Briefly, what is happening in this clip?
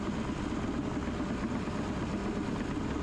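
Cat D3 bulldozer's diesel engine running steadily under load while the dozer pushes brush.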